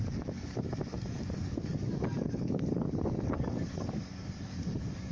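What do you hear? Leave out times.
Steady, loud rumbling noise of wind buffeting the microphone, mixed with the noise of a large building fire burning, with irregular crackle throughout.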